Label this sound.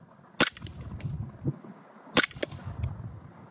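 airsoft pistol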